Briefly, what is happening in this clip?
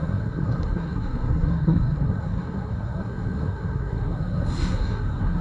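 Steady low rumble of a car driving at a constant pace, its engine and road noise heard from inside the cabin.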